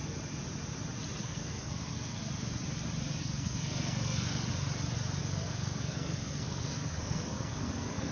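Steady outdoor background noise: a low rumble with a thin, steady high-pitched drone over it, and no distinct calls or knocks.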